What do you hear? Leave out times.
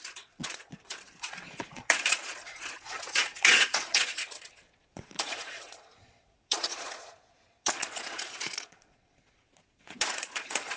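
Plastic stand fan being broken apart.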